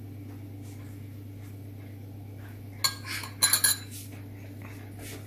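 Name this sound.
mixing bowl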